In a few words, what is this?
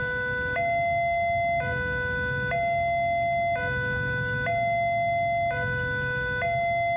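crossing alarm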